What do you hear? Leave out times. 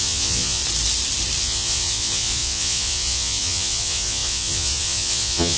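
Sliced onion and green chile sizzling in hot oil in a non-stick frying pan over medium heat, a steady high hiss.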